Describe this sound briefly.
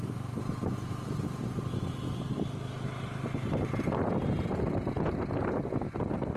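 Motorcycle engine running at a steady speed while riding.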